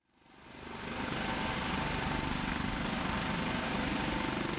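Navy Panther helicopter running on the ground, fading in over the first second: a steady turbine whine over a fast, even rotor beat.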